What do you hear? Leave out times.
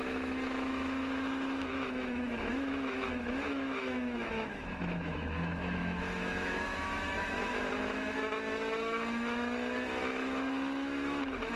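Honda Civic FD2 race car's engine, heard from inside the cockpit at racing speed.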